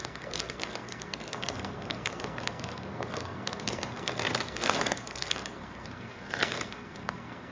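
Crinkling of a plastic chip bag being handled and opened. Irregular crackling throughout, loudest about four and a half seconds in.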